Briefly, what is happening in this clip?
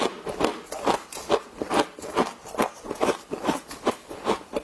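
Close-miked crunching of refrozen freezer frost being bitten off a block and chewed.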